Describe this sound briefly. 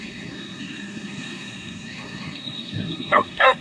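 Turkey call sounding raspy hen yelps.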